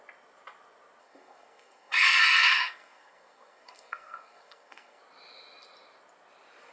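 A man's loud, breathy exhale lasting under a second, an 'ahh' after a swig from a can, with a few faint clicks before and after.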